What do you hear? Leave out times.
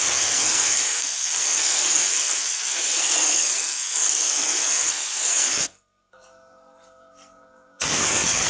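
Aerosol spray paint hissing from the can's nozzle in long bursts, stopping and starting several times.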